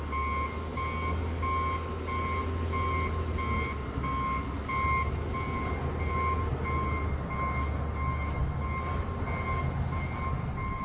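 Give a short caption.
A heavy vehicle engine runs steadily.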